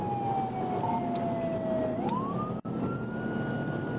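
Police cruiser siren on wail, heard from inside the pursuing car: the tone slides slowly down, climbs quickly about two seconds in, and holds high before starting down again. Underneath is the steady road and engine noise of the cruiser at high speed.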